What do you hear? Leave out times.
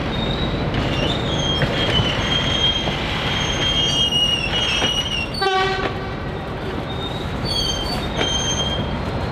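Passenger train cars rolling through station trackwork, the wheels clicking over rail joints and points.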